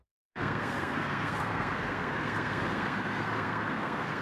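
Steady rushing outdoor ambience with a low hum underneath, starting abruptly about half a second in after a moment of silence.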